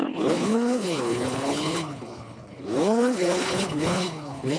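Dirt bike engine revving under hard throttle. It climbs in pitch, eases off, then climbs sharply again about three seconds in as the throttle is opened and closed over the track.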